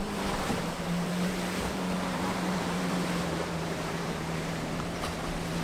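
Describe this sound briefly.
Outboard center-console boats pushing through rough, churning water: a constant rush and splash of wake and chop with wind buffeting the microphone, under the steady drone of an outboard motor.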